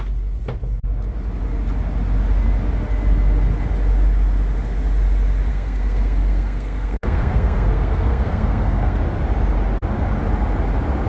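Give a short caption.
Deep, steady rumble of a BC Ferries vessel's engines and machinery heard from inside the ship, a constant loud drone.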